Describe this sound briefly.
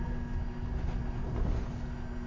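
Inside a moving city bus.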